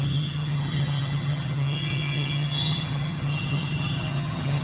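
Chopped vegetables being stir-fried in a stainless steel pot and stirred with a slotted steel spoon: a steady sizzle with the spoon working through the pot, over a continuous low hum.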